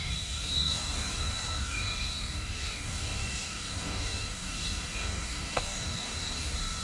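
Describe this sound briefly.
Eachine E129 mini RC helicopter in flight.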